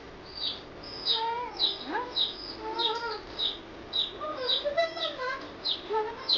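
A young chick peeping loudly and steadily, short high notes that fall in pitch, about two to three a second. A small child's voice talks over it from about a second in.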